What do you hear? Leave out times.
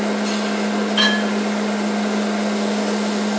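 Teppanyaki griddle sizzling with a steady hiss over a constant low hum.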